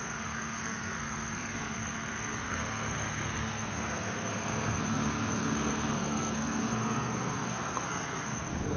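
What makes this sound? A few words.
crickets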